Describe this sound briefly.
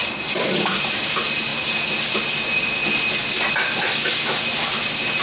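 Garlic fried rice frying in a metal pan on a stove. A steady sizzle runs under a metal utensil stirring, scraping and knocking against the pan at irregular intervals.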